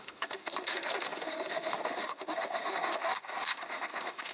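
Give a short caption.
Metal parts of a heavy drill press vise clinking, knocking and scraping against each other as the vise is reassembled by hand, with the sliding jaw set into the body and the lead screw fitted.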